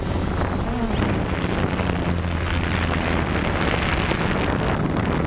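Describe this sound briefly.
DJI Phantom quadcopter's motors and propellers humming steadily, heard from the GoPro mounted on the drone, with wind buffeting the microphone.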